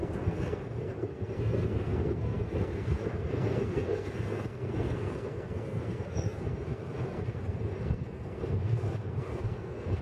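Double-stack container well cars of a freight train rolling past: steady rumble of steel wheels on rail with irregular clacks over joints and between cars, and one short high wheel squeak a little past halfway.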